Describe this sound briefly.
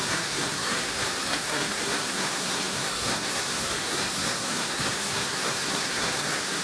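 Steamboat Natchez's red stern paddle wheel churning through the river, a steady rush of splashing and spraying water.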